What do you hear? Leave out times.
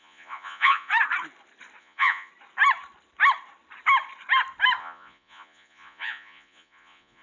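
Small poodles barking during rough play.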